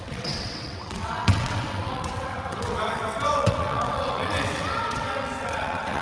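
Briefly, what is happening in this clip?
Several basketballs bouncing irregularly on a hardwood gym floor, with children's voices and chatter echoing in the large hall.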